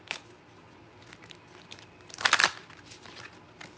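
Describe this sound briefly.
Oracle cards being handled and drawn from the deck by hand.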